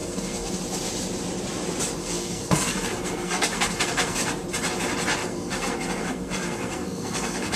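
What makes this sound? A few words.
packing peanuts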